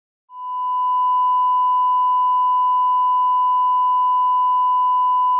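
Colour-bar line-up test tone: a single steady, loud pure beep that starts just under half a second in and holds for about six seconds before cutting off abruptly.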